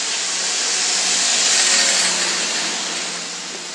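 A rushing hiss with no clear pitch, loudest in the upper range, that swells to its loudest about two seconds in and then eases off.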